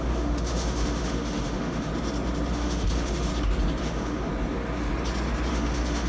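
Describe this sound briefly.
A blue felt-tip marker rubbing rapidly back and forth on paper, colouring in, in scratchy stretches with short pauses.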